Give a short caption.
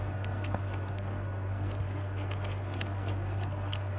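SMD hot-air rework station switched on and running, giving a steady low hum.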